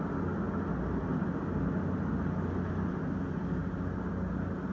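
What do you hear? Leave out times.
Helicopter hovering during a rooftop lift, heard as a steady low drone of rotor and engine, muffled through a closed window.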